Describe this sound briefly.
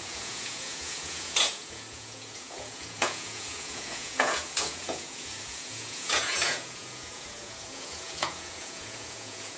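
Sliced onions and curry leaves sizzling in hot oil in an aluminium kadai at the tempering stage.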